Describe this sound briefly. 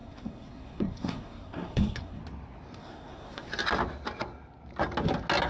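Scattered knocks.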